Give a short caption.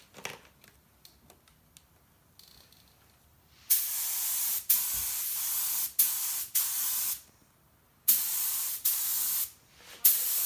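Iwata LPH 80 gravity-feed spray gun spraying paint in a series of hissing bursts as the trigger is pulled and released.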